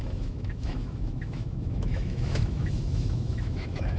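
Low steady rumble of road and tyre noise inside a Tesla's cabin as the car picks up speed through a left turn, with faint light ticks about every two-thirds of a second.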